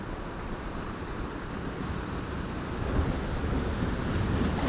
Portugal - Breaking waves
Ponta do Sol, breaking waves against a concrete blocks, wind and rocks, church audio binaurals with zoom h4n
1 December 2012